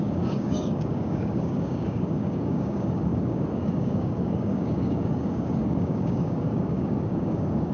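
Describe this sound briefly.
Steady airliner cabin noise in flight: engine and airflow noise, deep and even, at a constant level.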